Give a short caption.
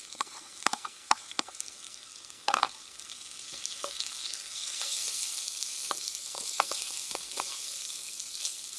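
Food sizzling in a frying pan, with a utensil clicking and scraping against the pan as it is stirred.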